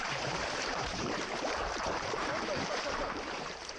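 Pond water splashing and sloshing close up as a person moves through it by arm and body, with gurgling bubble sounds.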